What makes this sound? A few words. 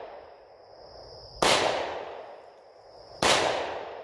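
pistol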